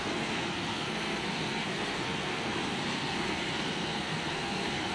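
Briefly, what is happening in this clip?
Flash-flood torrent of muddy water rushing through a street: a steady, loud rush of churning water.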